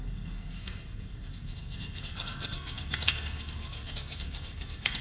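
A recorded sound sample played back from a computer: a rapid, high-pitched flickering sound starting about two seconds in, with a few short clicks.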